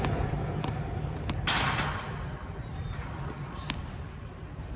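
Tennis ball bounced on a hard court before a serve: a few faint, sharp taps over a low steady outdoor rumble, with a short hiss about two seconds in.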